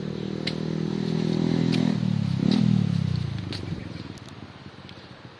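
A passing motor vehicle's engine: it grows louder over the first three seconds, then its pitch drops as it goes by and it fades out about four seconds in.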